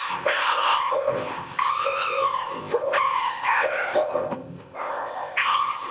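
A Shiba Inu in a plastic cone collar crying out in a run of long, shrill, wavering cries, broken by short yips: the dramatic protest known as the Shiba scream. The cries fade briefly a little after the middle, then start again loudly.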